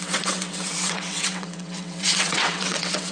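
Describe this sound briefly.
Low steady electrical hum under faint rustling and crinkling of paper.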